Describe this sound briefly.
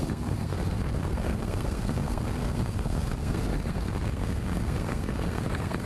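3DR IRIS+ quadcopter's electric motors and propellers whining steadily, several pitches shifting up and down together.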